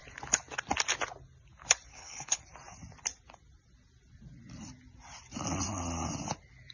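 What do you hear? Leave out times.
English bulldog snorting and breathing noisily.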